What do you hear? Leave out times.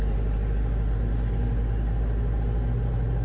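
Off-road 4x4's engine running and tyres rumbling along a dirt road, heard from inside the cab.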